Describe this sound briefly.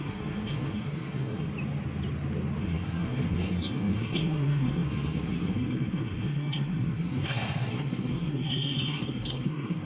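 Chickens pecking rice from a steel bowl, their beaks tapping the metal in short scattered clicks over a low steady rumble.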